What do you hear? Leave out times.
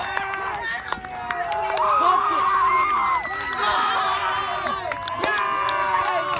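Baseball spectators and teammates shouting and cheering, several voices calling out at once, cheering on a base hit as the batter runs the bases.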